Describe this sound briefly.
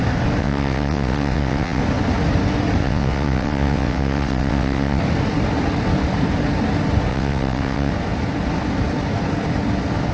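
Steady low drone of a tanker's engine and machinery running as the ship gets under way, a constant hum over a dense rumble.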